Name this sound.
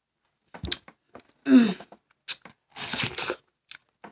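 chewing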